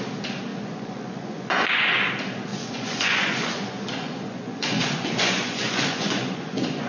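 Snooker balls clacking: one sharp, loud knock about two seconds in as the cue ball is struck into the pack of reds, followed by a smaller knock and a few faint clicks of balls touching.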